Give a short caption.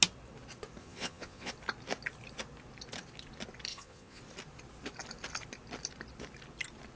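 Close-miked chewing of kimchi and rice: a run of small, irregular crunches and wet mouth clicks.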